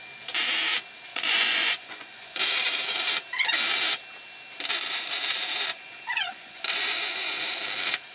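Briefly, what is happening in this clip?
MIG welding arc from a Stel Iron MIG 221p crackling and hissing in a series of tack welds and short beads, each burst starting and stopping abruptly with short pauses between.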